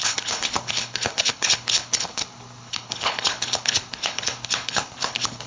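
A tarot deck being shuffled by hand, the cards snapping and rustling in a quick, uneven run of clicks that thins out briefly about halfway through.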